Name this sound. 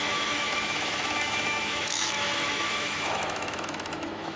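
ratchet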